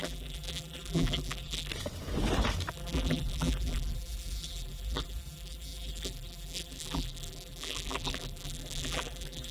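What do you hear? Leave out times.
Hands crushing and crumbling reformed gym chalk, soft chalk blocks and loose powder squeezed in the fists, giving a steady stream of soft crunching and crackling with sharper crunches.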